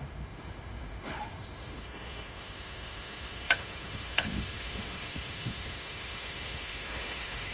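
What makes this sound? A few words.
frying steak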